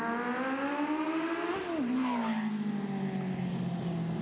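Classic racing motorcycle engine at full throttle, its note climbing as it accelerates toward the microphone, then dropping sharply in pitch about two seconds in as it passes and carrying on at a lower, slowly falling pitch.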